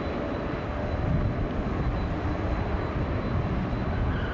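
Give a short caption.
Jet airliner engine noise, a steady rumble that swells slightly and eases off.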